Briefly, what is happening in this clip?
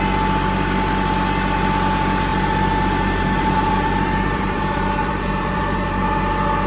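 Kubota L3901 compact diesel tractor running steadily under way, with an even engine drone and a steady high whine over it.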